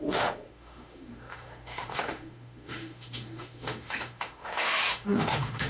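Laminated plastic pouches being picked up, slid and set down on a table: scattered rustles and light taps, with the loudest swish of plastic about four and a half seconds in.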